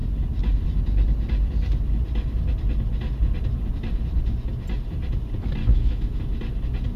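Low, steady rumble of a car's engine and tyres on the road heard from inside the cabin through a dash cam's built-in microphone, with faint knocks and rattles scattered through it.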